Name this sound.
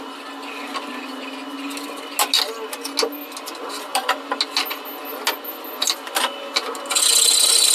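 hand saw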